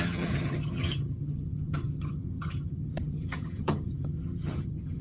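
Handling noise from a camera being set up and things being moved about on a couch: a short rustle at the start, then scattered light clicks and taps over a low rumble.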